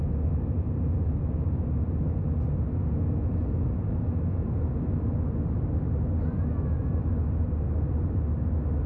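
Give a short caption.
Steady in-flight cabin noise of an Airbus A319 heard beside the wing: an even, low-pitched roar of the jet engines and rushing air, with faint steady tones over it and no change in level.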